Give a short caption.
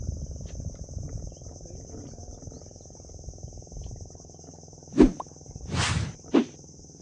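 Insects buzzing steadily in a high, even drone over low rumbling outdoor noise.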